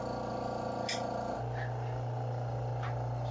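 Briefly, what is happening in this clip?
Steady mechanical hum of the pump driving the suction-cup seam setters on a quartz countertop seam.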